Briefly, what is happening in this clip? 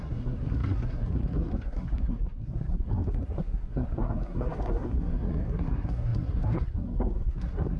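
Wind buffeting a GoPro action camera's microphone as a Scott Voltage 720 mountain bike descends a loose, rocky dirt trail at speed, with the tyres crunching over gravel and the bike rattling and knocking over stones throughout.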